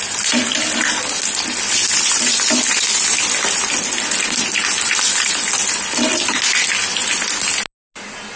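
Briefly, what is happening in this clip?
Battered aloo chop (potato croquettes) deep-frying in hot oil.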